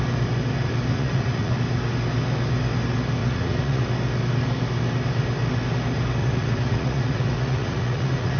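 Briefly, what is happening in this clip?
Steady low hum with an even hiss from the ventilation of a commercial kitchen.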